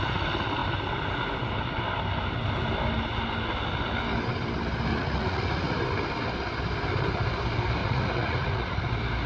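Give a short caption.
Mil Mi-17 helicopter running on the ground.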